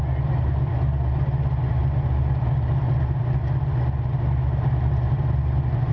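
Demolition derby car's engine idling loudly and steadily through open exhaust pipes that stand straight up through the hood.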